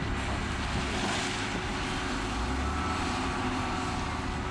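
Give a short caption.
Heavy diesel engines of a wheel loader and a dump truck running steadily, with a reversing alarm beeping in two short spells.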